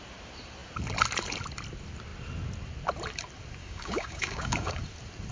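Shallow lake water splashing and sloshing around hands as a small common carp is released at the bank and swims off, with small irregular splashes starting about a second in.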